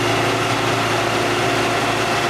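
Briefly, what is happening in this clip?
Intorex CI 1500 copy lathe running and cutting a wooden bat as its knife carriage travels along the work, a steady mechanical hum with several steady whining tones.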